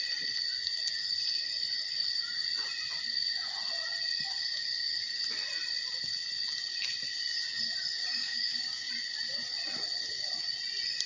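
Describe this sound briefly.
Steady night chorus of insects, a continuous high-pitched trilling at two steady pitches.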